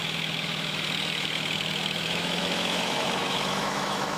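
Coach bus engine running at low speed with a steady hum as the bus drives slowly past and turns.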